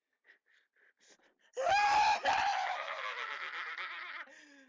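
A boy's loud, drawn-out scream, starting about two seconds in after a few faint breaths. It breaks off briefly, then trails away with falling pitch. It is his reaction to the burn of a spoonful of hot sauce.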